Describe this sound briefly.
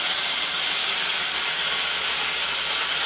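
A180 electric corn grinder cracking corn kernels between its 180 mm grinding discs, driven by a 2.2 kW motor. It makes a steady, even rush of grinding noise, mostly high-pitched, with no change in level.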